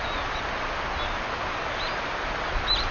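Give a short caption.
Background birdsong: many short, high chirps and whistles from small birds, scattered throughout over a steady outdoor hiss.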